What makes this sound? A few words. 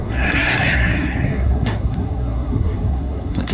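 foil pouch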